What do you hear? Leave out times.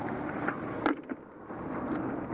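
Wind and tyre rush of a bicycle being ridden, heard on a bike-mounted action camera: a steady, noisy rumble with scattered clicks and knocks.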